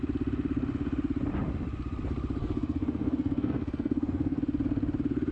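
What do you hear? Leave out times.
Honda XL600R's single-cylinder four-stroke engine running under way at a steady pace.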